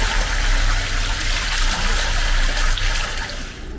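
Mineral spring water running steadily from a pipe spout.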